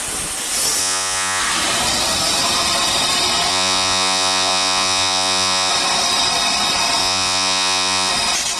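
Milwaukee Road 261, a 4-8-4 Northern steam locomotive, hissing steam while standing, the hiss growing louder about half a second in and holding steady with a faint ringing pitch through it.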